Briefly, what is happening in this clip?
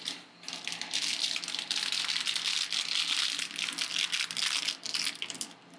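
Metal spatulas scraping and clacking on the steel cold plate of a rolled-ice-cream maker.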